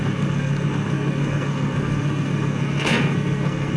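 Car engine idling, heard from inside the cabin as a steady low hum. A short noise sounds about three seconds in.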